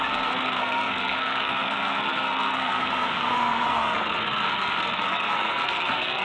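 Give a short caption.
Motorcycle engine pulling along a winding road.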